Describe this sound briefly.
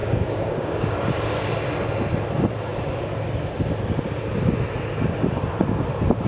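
Boeing 747's jet engines running as it taxis, a steady roar with a thin high-pitched turbine whine held on one note.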